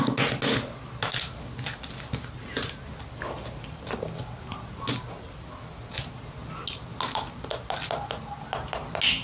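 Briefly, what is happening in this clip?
Yellow slime being pressed and poked with fingers inside a small plastic cup, giving scattered sticky pops and clicks.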